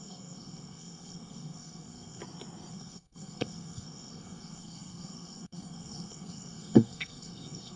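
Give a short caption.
Tarot cards being shuffled and handled by hand.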